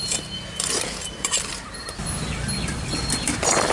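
A metal spoon clinks a few times against an aluminium pot of crab curry. Near the end the curry comes to a full boil with dense bubbling.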